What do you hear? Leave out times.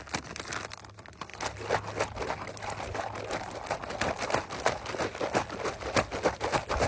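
Thin plastic MRE beverage bag crinkling as it is handled and closed at the top.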